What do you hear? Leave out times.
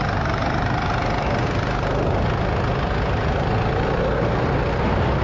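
Go-kart's small petrol engine running at speed, heard from the driver's seat, its note rising and falling with the throttle through the corners.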